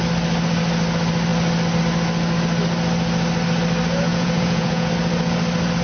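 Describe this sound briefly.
A fire engine's diesel engine running at a steady fast idle to drive its pump, a loud, unchanging low drone.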